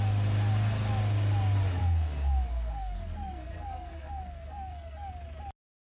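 Forest vehicle's engine running hard, the vehicle backing away from a charging wild elephant, while its reversing alarm sounds a short rising chirp over and over, about twice a second. The engine note drops lower about one and a half seconds in, and everything cuts off suddenly near the end.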